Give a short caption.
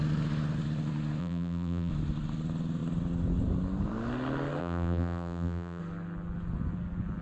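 Light sport seaplane's propeller engine running steadily as it approaches low over the water, growing louder.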